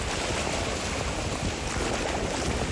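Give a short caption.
Wind buffeting the microphone with a steady low rumble, over shallow seawater lapping and sloshing.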